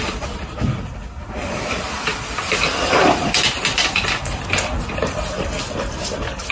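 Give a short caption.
Dense, irregular clicking and tapping with a few sharper knocks, from a dog moving about on a tiled floor with a toy rifle strapped to its back.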